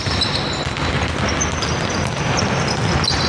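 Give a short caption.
Basketballs bouncing on a hardwood gym floor in a run of sharp knocks, with many short high sneaker squeaks as players cut and stop, and players' voices calling out.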